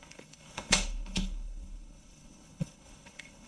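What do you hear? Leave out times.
Tarot cards being handled and laid out.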